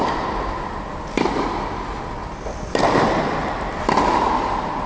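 Tennis balls struck by racquets in a baseline rally: a sharp pop about every one and a half seconds, each one echoing briefly around the empty stadium.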